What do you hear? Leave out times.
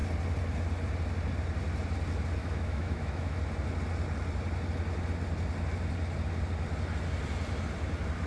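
Diesel-electric locomotive No. 4007, an Alsthom of the State Railway of Thailand, idling with a steady deep drone.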